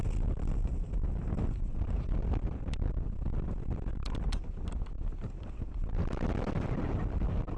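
Wind buffeting the camera microphone: a loud, steady low rumble, with a few faint ticks about halfway through.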